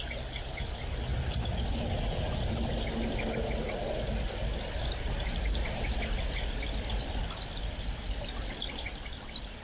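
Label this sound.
grey wagtail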